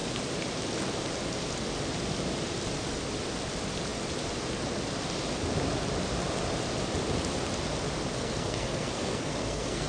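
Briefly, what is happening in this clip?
Steady hiss of heavy rain, with no engine note standing out.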